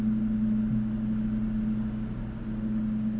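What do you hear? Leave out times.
A steady machine hum, holding a few fixed low tones over a faint hiss.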